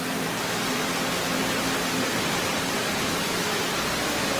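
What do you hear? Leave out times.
A steady rushing noise, with the faint hum of a spider excavator's engine and hydraulics working underneath it, coming and going and shifting a little in pitch.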